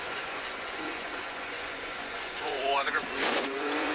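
Rally car engine running, heard inside the cabin, with a steady note as the car runs along a snow-covered stage. About three seconds in, the revs rise sharply and there is a brief loud burst of noise as the car slows for a bend.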